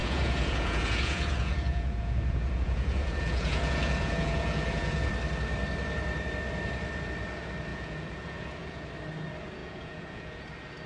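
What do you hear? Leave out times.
DR class 132 'Ludmilla' diesel locomotive running with its train.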